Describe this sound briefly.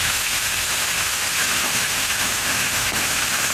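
Cubes of raw beef go into hot oil in a nonstick frying pan.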